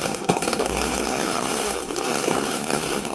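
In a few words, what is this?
welder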